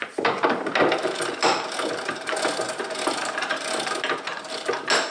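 Veritas twin-screw bench vise being cranked open by its handle, its two chain-linked screws spinning with a continuous rattling chatter. It pauses briefly near the end and then starts again.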